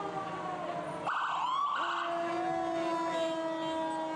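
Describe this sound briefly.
Several emergency-vehicle sirens wailing at once, their pitches overlapping.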